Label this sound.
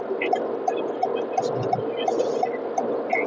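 turn signal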